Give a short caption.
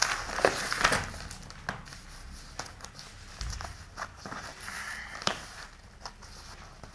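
A stack of newspapers rustling and crinkling as string is wound and knotted around it, with scattered light taps and clicks.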